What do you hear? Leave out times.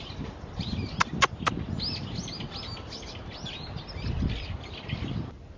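Small birds chirping repeatedly in quick, high calls over a steady outdoor background rumble.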